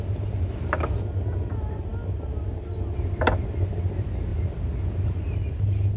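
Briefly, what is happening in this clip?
Steady low rumble of wind on the microphone.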